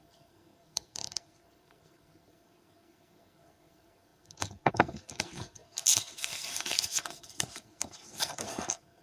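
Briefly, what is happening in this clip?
Paper pages of a LEGO instruction booklet being turned and handled.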